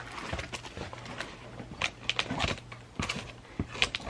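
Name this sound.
packaging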